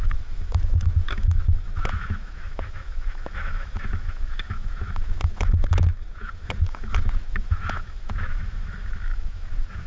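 Wind buffeting the action camera's microphone and skis hissing through fresh powder during a downhill run, with scattered sharp knocks throughout and a loud cluster of them about five and a half seconds in.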